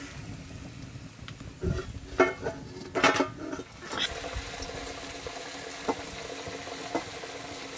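Wheat flatbread frying in hot oil in a wok over a wood fire: a steady sizzle, broken by a few short louder sounds in the middle and near the end.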